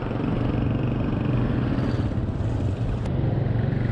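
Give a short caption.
Wind rushing over the microphone and road noise while riding an electric bike at speed.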